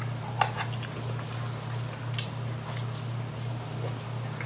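A steady low hum, with a few faint soft clicks and sips as broth is drunk from a plastic bowl.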